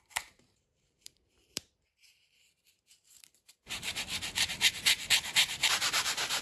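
Vacuum-formed plastic torpedo half being sanded flat by hand with sandpaper, in quick, even back-and-forth strokes that start about 4 s in. Before that there are a few sharp clicks from handling the parts.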